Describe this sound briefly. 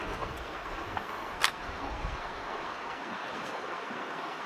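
River water flowing steadily over its bed, a continuous rushing.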